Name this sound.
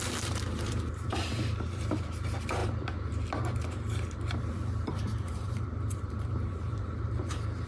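food handling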